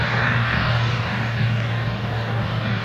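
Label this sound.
jet engine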